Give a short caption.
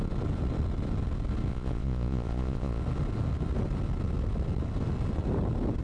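Kawasaki Ninja sport bike cruising at a steady speed: a steady engine drone mixed with wind rushing over the helmet-mounted microphone.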